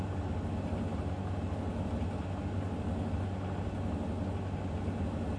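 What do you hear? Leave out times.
A Samsung front-loading washing machine and a Hoover Vision Tech tumble dryer running side by side, making a steady low mechanical hum as their drums turn.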